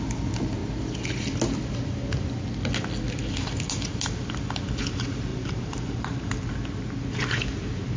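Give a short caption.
Slime squeezed and kneaded by hand: faint, irregular small wet clicks and pops.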